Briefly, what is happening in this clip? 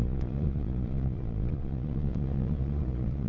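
Claas Lexion combine harvester working, heard from inside the cab.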